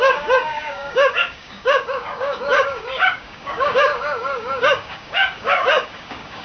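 A dog barking over and over in short, high barks, about three a second.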